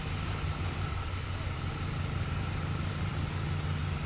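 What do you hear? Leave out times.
Diesel locomotive engine idling.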